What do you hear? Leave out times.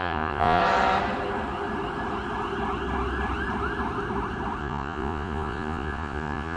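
Scania fire engine's siren on a fast yelp, fading as the truck drives away.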